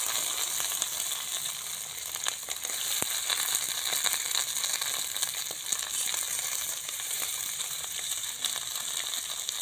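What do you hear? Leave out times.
Quartered ivy gourd (kundri) pieces sizzling in hot oil in a metal wok.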